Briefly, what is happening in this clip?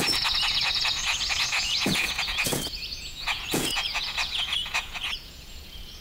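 Soundtrack outdoor nature ambience: birds chirping and high, rapid trills.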